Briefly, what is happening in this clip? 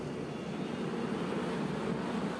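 Caterpillar hydraulic excavator's diesel engine running steadily, swelling a little louder a few times.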